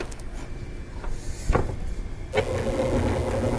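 Domestic sewing machine starting up nearly two and a half seconds in and running steadily, taking its first few stitches through a quilt sandwich; a couple of faint clicks come before it.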